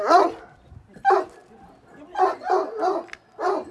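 A dog barking over and over: short barks in runs of two or three, with short pauses between the runs.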